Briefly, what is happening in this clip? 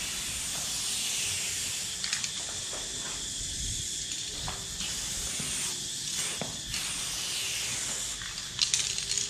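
Aerosol spray paint can hissing as silver chrome paint is sprayed onto a wall in long strokes, pausing briefly between strokes.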